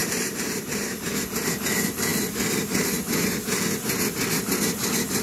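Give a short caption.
5-inch gauge Pansy live-steam model locomotive running on a rolling road.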